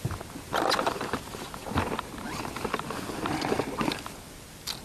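Handling noises on a boat deck: scattered light knocks, clicks and rustling, the sharpest clatter about a second in and a dull thump about two seconds in.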